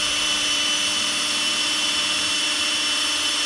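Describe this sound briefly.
Makita cordless drill drilling a hole into the metal of a small milling machine.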